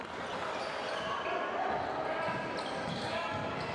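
Live sound of a basketball game in a large gym: voices of players and spectators echoing through the hall, with a basketball bouncing on the hardwood floor.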